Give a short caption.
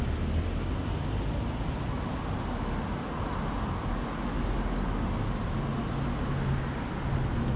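Road traffic on a city street: motor vehicles passing in a steady rush of noise.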